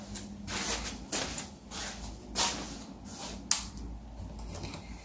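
Handling and rustling noises, then a single sharp click about three and a half seconds in as a hand works the switch unit on the electric scooter's handlebar.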